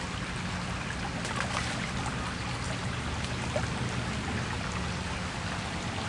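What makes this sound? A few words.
stream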